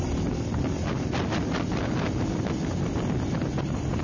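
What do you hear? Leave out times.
Dirt bike engine running under way, with heavy wind buffeting the microphone as the bike moves along a dirt trail; the engine pitch rises and falls a little as the rider works the throttle.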